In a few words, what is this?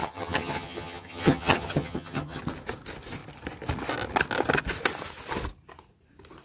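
plastic packaging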